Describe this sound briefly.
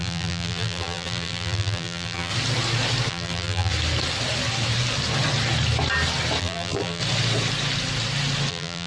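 Shredded kohlrabi and pork sizzling steadily as they are stir-fried in a nonstick wok. Wooden chopsticks toss the strips, with occasional sharp clicks against the pan.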